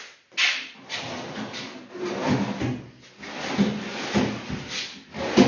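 Aluminium kitchen cabinet drawers and doors being handled, pulled open and pushed shut: a run of knocks, clacks and sliding noises, with the sharpest knocks right at the start and about a second before the end.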